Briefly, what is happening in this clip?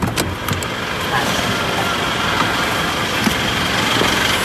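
Car interior noise while driving: a steady low rumble of road and engine.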